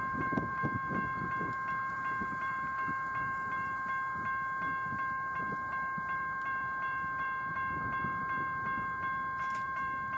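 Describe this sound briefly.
Approaching freight train rumbling, led by BC Rail GE 'barn' locomotives.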